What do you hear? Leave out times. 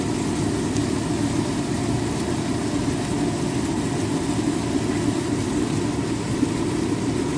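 Steady low drone of a running fan motor.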